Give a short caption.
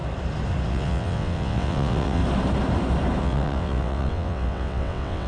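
Small sea waves washing in among large rounded boulders.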